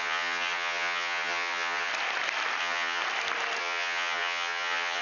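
A large arena crowd applauding steadily.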